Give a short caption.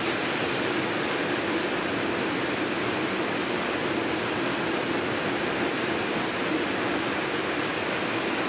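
Heavy rain pouring steadily onto a corrugated metal roof and the ground around it.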